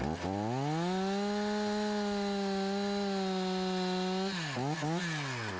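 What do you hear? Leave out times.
Stihl MS 440 two-stroke chainsaw running, revved to full throttle and dropped back to idle again and again.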